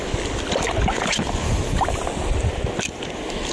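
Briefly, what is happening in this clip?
Small waves lapping in shallow water, with scattered sharp clicks and knocks.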